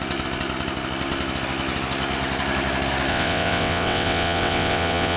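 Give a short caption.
Two-stroke gas-powered concrete cut-off saw idling steadily.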